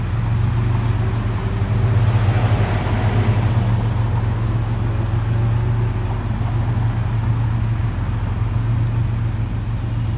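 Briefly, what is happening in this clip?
Outdoor ambience fading in from silence.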